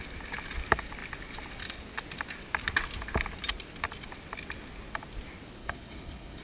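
Mountain bike rolling down a loose gravel trail: tyres crunching over stones, with scattered sharp clicks and rattles from the bike over a low rumble of vibration.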